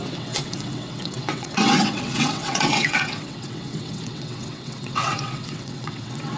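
Beef trotter pieces being dropped into hot oily masala in a cooking pot, with the masala frying and a few short knocks and clinks as the pieces go in.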